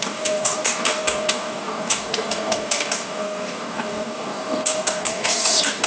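Quick irregular runs of light clicks and creaks from a baby seat's plastic toy bar and its hanging plush giraffe as the baby tugs at it, in two bursts with a pause in the middle, over a faint steady hum.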